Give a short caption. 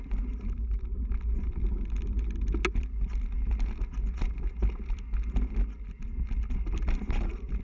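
Mountain bike riding fast over a dirt trail, its frame and parts rattling and clicking over roots and rocks, under a steady low rumble of wind buffeting the microphone.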